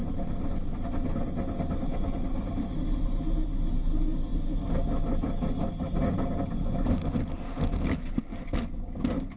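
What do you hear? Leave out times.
Car engine running hard under load during track driving, heard from inside the cabin along with road noise.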